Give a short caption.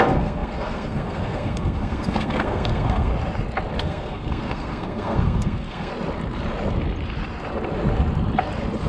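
Wind buffeting the microphone while a mountain bike is ridden, a steady rumbling noise that swells in irregular gusts.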